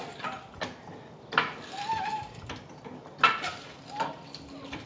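Hydraulic floor jack being pumped by its long handle to lift a car: metallic clanks and clicks with the strokes, unevenly spaced, with a short squeak about two seconds in.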